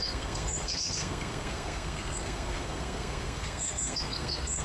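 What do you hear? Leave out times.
Small birds chirping: short high chirps and quick down-slurred calls scattered throughout.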